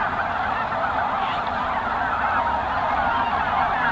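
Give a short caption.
A large flock of geese calling, many overlapping voices blending into a steady clamour.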